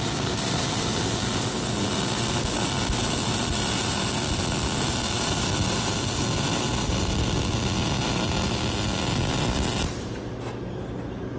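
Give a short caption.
Power ratchet running a bolt, in three long runs with two short pauses between them. Each restart opens with a sharp click.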